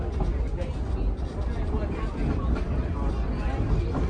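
Heard from inside the cabin, the 1925 Pacific Electric 717 streetcar is rolling along the track, making a steady low rumble from its wheels and running gear. Passengers are chatting over it.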